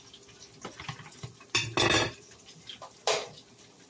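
Dishes and utensils being handled, clattering three times: a clink about a second and three-quarters in, a short run of clatters just after, and one sharp knock a little past three seconds.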